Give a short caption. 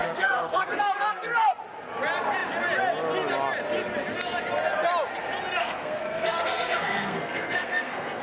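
Several voices of coaches and spectators shouting over one another in a large, echoing arena during a wrestling bout, with a few short, high squeaks of wrestling shoes on the mat.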